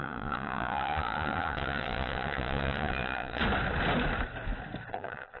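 Loud, continuous rushing noise with a few sharp bangs, fading out near the end: a blast and burning in the cargo area of an SUV that blows out its rear window and scatters charred debris, heard through a security camera's narrow microphone.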